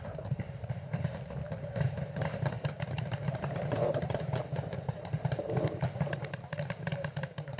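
Paintball markers firing, sharp pops several times a second, with a steady low rumble of wind and movement on the camera's microphone underneath.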